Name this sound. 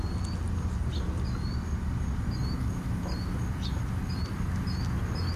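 bird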